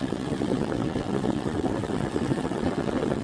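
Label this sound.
car interior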